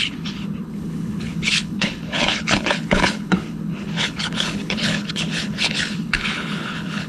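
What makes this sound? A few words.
whisk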